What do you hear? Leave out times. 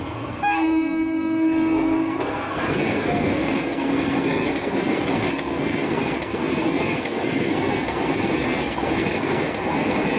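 The 12123 Deccan Queen express running through a station at speed without stopping.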